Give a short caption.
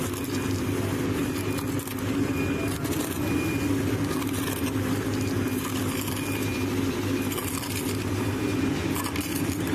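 Manitou TLB 844S backhoe loader's diesel engine running steadily under load while the backhoe digs, with occasional knocks and scrapes.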